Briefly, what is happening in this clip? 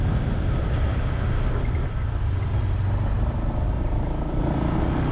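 Wind rumbling over the microphone of a moving rider.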